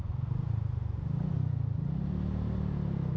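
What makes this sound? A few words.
motorcycle engine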